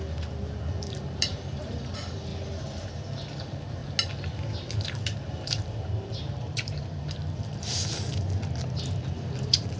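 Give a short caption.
A person chewing instant noodles close to the microphone.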